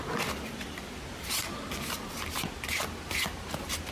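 A deck of Petit Lenormand cards shuffled by hand, overhand style: a scattering of short, irregular soft slides and flicks as packets of cards drop against the deck.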